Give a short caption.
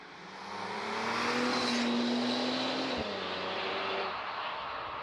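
Bentley Continental GT engine and exhaust revving under acceleration.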